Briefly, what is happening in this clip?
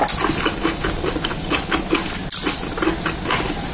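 Eating sounds: a metal spoon clinking and scraping in a ceramic soup bowl, with slurping and chewing.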